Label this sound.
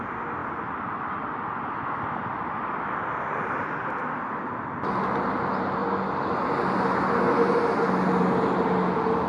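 road traffic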